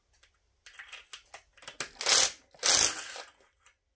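Cordless drill spinning a socket on a bolt of a Vanguard V-twin cylinder head. A few light clicks come first, then two short bursts of rattling and chattering about two and three seconds in, as the socket is not set fully down on the bolt.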